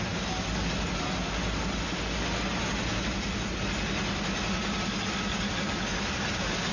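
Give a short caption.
Freight train of tank wagons rolling steadily past on the rails, a continuous rumble and rattle of wheels and couplings.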